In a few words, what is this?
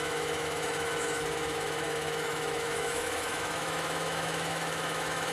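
film projector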